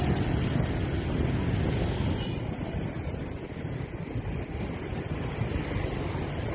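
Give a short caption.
Wind rumbling on the microphone of a moving bicycle, mixed with the steady hum of motor scooters running all around in street traffic.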